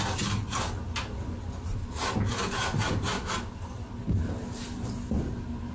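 Metal parts scraping, rubbing and clinking as a small engine is worked back onto its minibike mount with its bolts and washers, with two sharper knocks near the end.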